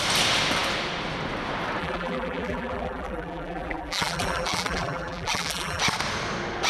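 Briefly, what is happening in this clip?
Airsoft gunfire.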